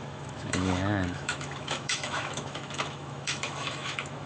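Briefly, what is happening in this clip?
Milk poured from a can in a thin stream into a pot of coconut-milk stew, trickling, over a steady low hum.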